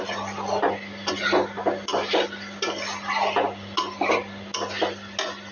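Steel spatula scraping and knocking against an aluminium kadai while stirring fried eggs and potatoes through a thick masala that is cooking down almost dry. The strokes come irregularly, two or three a second, over a light sizzle.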